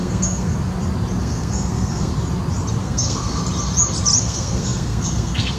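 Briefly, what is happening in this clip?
Background birdsong: many short, quick chirps that fall in pitch, scattered throughout, over a steady low rumble.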